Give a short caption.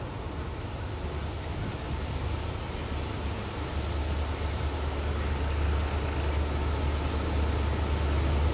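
Diesel locomotives of a freight train approaching, a low engine rumble growing steadily louder.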